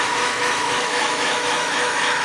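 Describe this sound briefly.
Wooden handle shaping machine running, its rotating cutter head cutting a wooden pickaxe handle with a steady whine over rough cutting noise.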